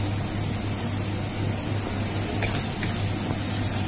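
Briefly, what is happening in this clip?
Minced lamb sizzling as it fries in a non-stick pan, stirred and scraped with a wooden spatula, with a steady low hum underneath.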